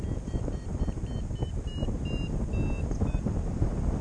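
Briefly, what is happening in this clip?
Wind buffeting the microphone in flight, the loudest sound throughout, with a paragliding variometer beeping in short high tones that step up and down in pitch, signalling that the glider is climbing in rising air.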